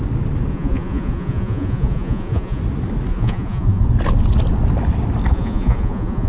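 Steady low rumble, a little louder in the second half, with a few faint clicks and rustles.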